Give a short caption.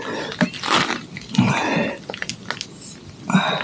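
Tyre-repair tool being forced into a puncture in a motorcycle tyre's tread: rubber crunching and scraping in irregular bursts with sharp clicks, as the hole is still too small for the plug and the tool has to be pushed through.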